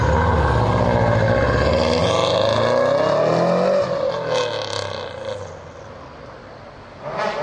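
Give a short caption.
Blob-eye Subaru Impreza's turbocharged flat-four revving hard as it pulls away, deep and loud.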